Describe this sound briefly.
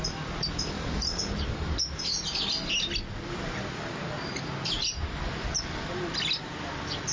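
Caged Fischer's lovebird chirping in repeated short, sharp high notes.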